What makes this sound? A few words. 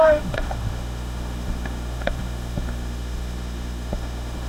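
camera hum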